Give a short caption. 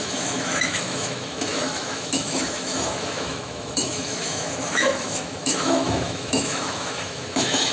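Mutton and spice masala sizzling in oil in a kadai while a metal spatula stirs it.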